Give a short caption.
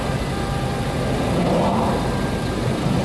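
Car engine and road noise heard from inside the cabin while moving slowly in queuing traffic.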